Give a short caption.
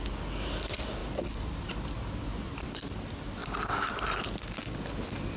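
Close-miked eating of lasagna.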